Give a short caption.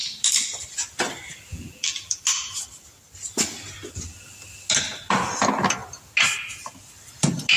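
Hand tools working in an engine bay: a long ratchet with an extension clicking, and metal tools clanking and scraping against the engine in irregular clatters.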